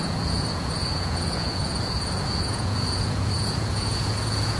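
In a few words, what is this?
cricket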